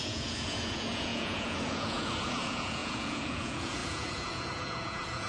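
Hockey arena goal horn sounding over a cheering crowd: a loud, steady din with sustained horn tones.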